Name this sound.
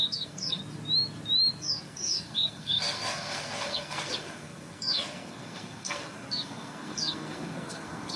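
songbird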